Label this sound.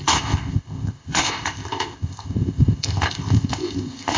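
knocking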